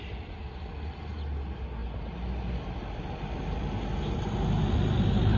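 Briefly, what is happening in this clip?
A road vehicle passing.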